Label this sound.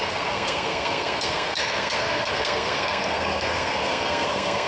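band saw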